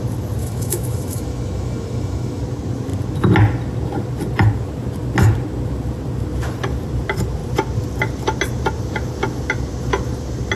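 Metal parts of a Can-Am Smart-Lock front differential clicking as the clutch pack's inner hub is twisted by hand to line up its splines and seat it flush in the case. There are a few sharper knocks about three and a half to five and a half seconds in, then a run of small quick ticks.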